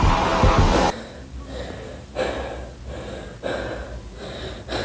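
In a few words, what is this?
breathing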